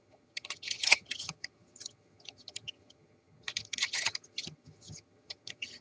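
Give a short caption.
Foil trading-card pack wrappers and cards being handled by gloved hands: irregular clusters of crisp clicks and crinkles as packs are opened and cards flicked through.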